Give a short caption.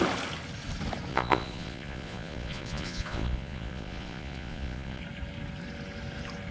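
Steady low hum of a bass boat's bow-mounted electric trolling motor, with wind on the microphone.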